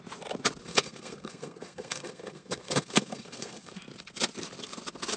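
Cardboard shipping box being opened: packing tape cut and torn away, with irregular sharp scrapes and taps from the cardboard being handled.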